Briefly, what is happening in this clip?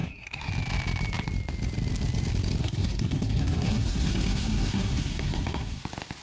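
Fireworks firing from the ground: a rapid series of bangs.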